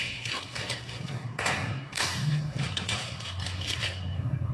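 Irregular clicks and taps of a screwdriver loosening a circuit breaker's terminal screw in a distribution board, freeing the red phase wire to be pulled out. The sharpest clicks come shortly after the start and around one and a half seconds in.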